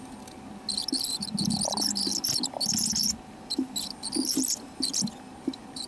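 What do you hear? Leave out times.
Scratchy rustling bursts with small clicks from a tint brush and comb being worked through hair to paint dye onto the roots.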